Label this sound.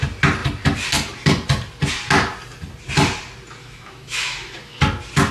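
table slapping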